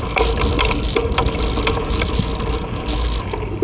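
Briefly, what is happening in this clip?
Bicycle rolling along a dirt track: tyre noise on the dirt.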